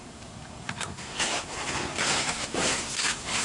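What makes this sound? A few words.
hand rubbing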